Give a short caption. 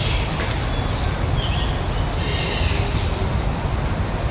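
Woodland ambience: small birds give many short, high chirps throughout, over a steady low background rumble.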